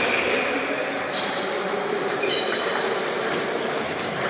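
Table tennis ball clicking off bats and the table during a rally, a few sharp hits spaced unevenly, against the steady background of a large sports hall with faint chatter.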